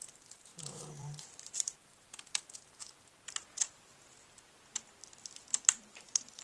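Scattered light clicks and taps of a laptop display cable and its connector being handled and plugged into a replacement LCD panel, irregular and without a steady rhythm.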